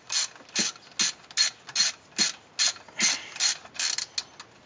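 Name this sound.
ratchet wrench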